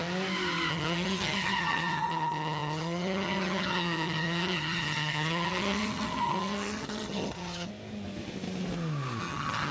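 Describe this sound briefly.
Rally cars drifting one after another around barrels.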